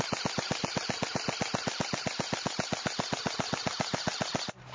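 Airsoft gun firing a long full-auto burst, roughly a dozen shots a second, in an even mechanical clatter. It stops suddenly just before the end, where a louder, steadier noise takes over.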